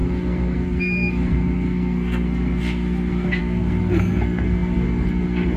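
Laser cutter switched on and standing idle, humming steadily. A short faint beep sounds about a second in, with a few faint clicks after it.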